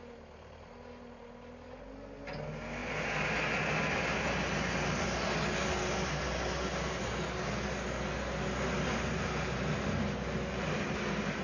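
Caterpillar 906H2 compact wheel loader's diesel engine running as the machine drives close by. From about two and a half seconds in, a loud scraping hiss joins it as the lowered steel bucket pushes over the packed snow. The hiss eases off near the end.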